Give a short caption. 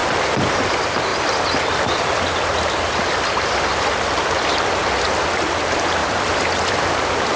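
Stream rushing over rocks, a steady even wash of water.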